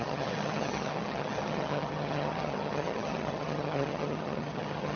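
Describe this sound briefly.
Freight train of tank cars rolling past close by: a steady loud rumble and clatter of steel wheels on the rails, with faint high-pitched wheel squeals now and then as the train takes the curve.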